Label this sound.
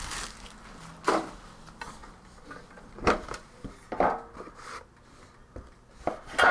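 shrink wrap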